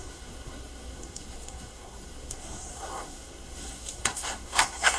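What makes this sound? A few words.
tool handling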